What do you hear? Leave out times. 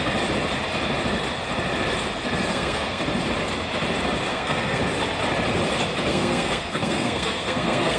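Freight train hauled by an EF210 electric locomotive passing close by.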